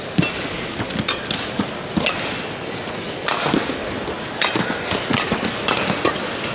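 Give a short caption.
Badminton rackets striking a shuttlecock back and forth in a rally.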